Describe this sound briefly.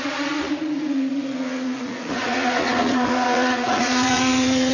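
Racing car engine running hard.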